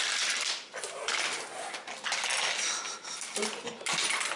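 Hard toys clattering and rattling: a toy monster truck and wooden train track pieces knocked and pushed about in a series of bursts.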